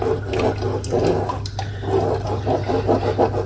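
Metal spoon stirring and pressing blended fruit pulp in a mesh strainer over a glass bowl: faint soft scraping strokes that settle into a quicker, even rhythm of about four a second, over a low steady hum.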